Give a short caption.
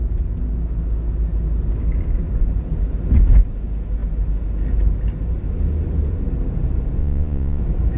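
Car interior driving noise.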